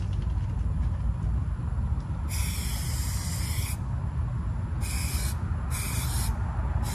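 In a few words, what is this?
spray paint can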